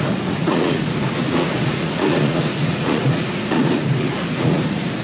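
Kominato Railway KiHa 200 diesel railcar running, heard from inside the car: a steady low drone under sharp clacks of the wheels over rail joints, about half a dozen knocks at uneven spacing.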